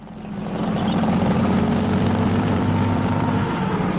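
A heavy engine running steadily with a fast, even pulse, fading in over the first second.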